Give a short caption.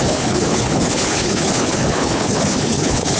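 Muddy floodwater rushing in a flash-flood torrent: a steady, unbroken noise of churning water.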